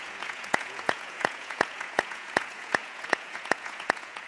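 Parliamentary deputies applauding. One pair of hands clapping close to a microphone stands out above the rest, very evenly at about three claps a second.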